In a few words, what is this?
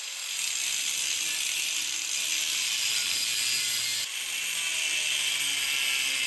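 angle grinder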